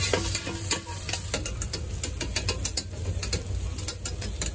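Metal spatula and tongs clicking and scraping on a hot griddle while sliced sausage sizzles, with irregular sharp clicks several times a second.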